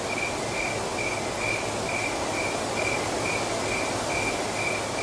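A cricket chirping steadily, a short high chirp repeated a little over twice a second, over a faint hiss of night ambience.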